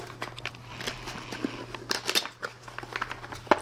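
A cardboard retail box handled and its flap worked open: scattered light clicks, taps and scrapes of paperboard, over a steady low hum.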